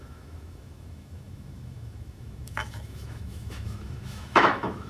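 Steel chisels being handled and set down on a wooden workbench: a few faint clicks, then one louder clink a little after four seconds in, over a faint low hum.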